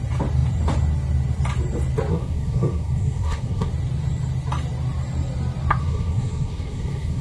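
Knife chopping and tapping on a wooden cutting board as a fish is cut up: irregular sharp knocks about once a second, over a steady low hum.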